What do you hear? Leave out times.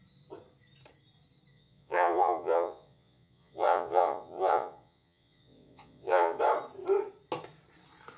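A dog barking loudly in four short bouts of two or three barks each.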